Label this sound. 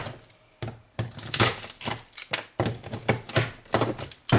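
pliers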